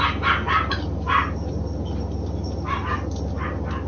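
A dog barking in short, quick barks: a run of four in the first second and a half, then two more around three seconds in. A steady low hum runs underneath.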